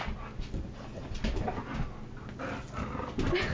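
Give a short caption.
Pit bulls play-fighting with a person: scuffling and short dog vocal sounds.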